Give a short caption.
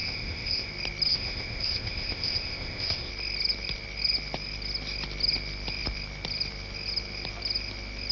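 Crickets chirping in a steady night chorus.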